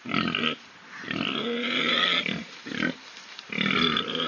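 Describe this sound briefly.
Domestic pig grunting in many short bursts.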